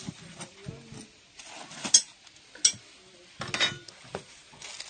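A metal rod poking and scraping through the ash inside a clay mud stove, digging in the embers, with a few sharp clinks and knocks about two to four seconds in.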